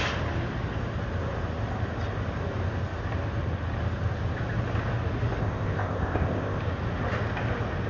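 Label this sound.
vehicle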